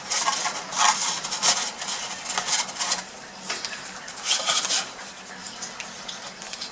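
Stiff cardstock rustling and scraping as hands fold and press the glued flaps of a paper basket, in a few short rustles over the first five seconds.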